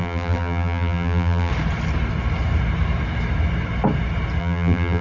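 Steady low outdoor rumble, with a single sharp knock about four seconds in.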